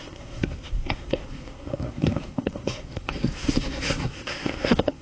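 Irregular light scratching and short clicks from something being handled close to the microphone, the sharpest click about two seconds in.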